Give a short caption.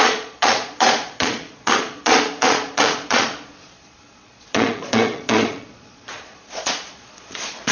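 Copper-headed mallet rapping the cast-iron tool head of a Douglas metal shaper.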